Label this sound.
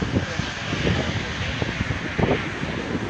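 motor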